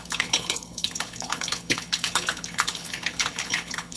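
Pieces of sun-dried pork skin frying in very hot oil, sizzling with a dense, irregular crackle of many small pops.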